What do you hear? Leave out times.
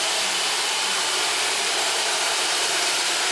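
Roomba robot vacuum running.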